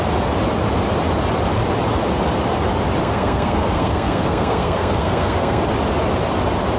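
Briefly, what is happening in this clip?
Steady rush of whitewater rapids and a small waterfall pouring into a rock pool.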